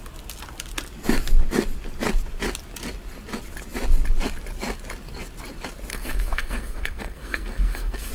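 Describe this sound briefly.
A person biting and chewing a crispy Chips Ahoy Chunky coconut chocolate chip cookie right in front of the microphone.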